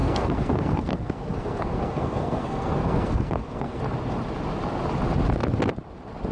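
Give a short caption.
Road noise of a car driving on a dirt road, with wind buffeting the microphone at the side window: a steady loud rushing roar with scattered sharp clicks.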